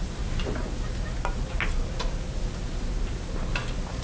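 A pool shot: the cue tip striking the cue ball, then a few sharp clicks of pool balls colliding, the loudest about two seconds in.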